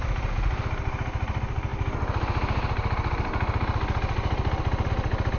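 2019 KTM Duke 390's single-cylinder engine running at steady, unchanging revs, its exhaust pulsing evenly.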